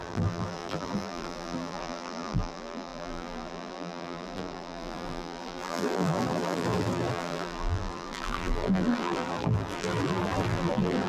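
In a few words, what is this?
canoe paddling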